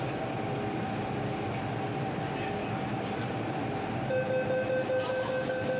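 MTR Island Line M-Train heard from inside the carriage: a steady rumble and hum with a faint constant tone. About four seconds in, a steady buzzing tone starts, and a high hiss joins it about a second later.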